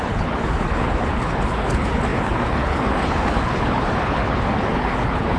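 Steady background hum of city traffic, with a few faint clicks about one and a half to two and a half seconds in.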